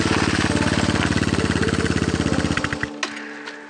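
Suzuki DR350 single-cylinder four-stroke dual-sport motorcycle riding by at steady speed, its exhaust pulses even and rapid, fading a little before cutting off about three seconds in. A faint steady hum and a single click follow.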